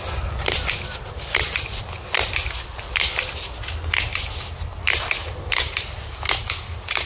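Gloved hands working along a greenhouse's plastic film sheeting at a metal support pipe, with sharp clicks, mostly in quick pairs, about once a second.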